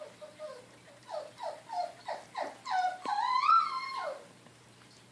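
Miniature pinscher puppy whining as it licks at a treat held to its mouth: a run of short whines, each dropping in pitch, then one longer, louder whine about two and a half seconds in that rises and then falls away.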